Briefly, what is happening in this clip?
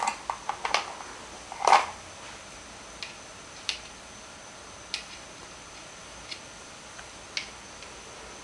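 Light taps and clicks of a paintbrush against a plastic watercolour paint tray, paper and a plastic water cup, coming in small clusters.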